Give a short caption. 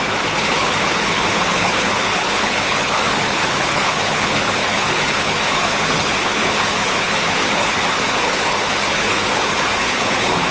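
Steady background hiss with a faint low hum: the room tone of a large empty church.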